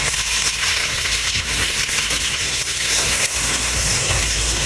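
Pieces of catfish sizzling in hot oil with shallots and garlic in a metal pot, a steady hiss. Near the end, water starts to be poured into the pot from a bowl.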